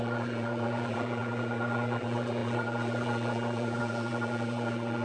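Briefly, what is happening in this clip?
Gas-powered leaf blower engine running steadily with an even, unchanging pitch.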